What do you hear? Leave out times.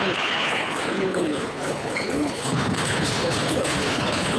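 Table tennis balls clicking off rackets and bouncing on tables at uneven intervals.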